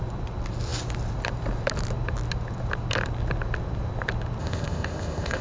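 Irregular light clicks and ticks, about fifteen of them, the sharpest about one and a half seconds in, over a steady low hum.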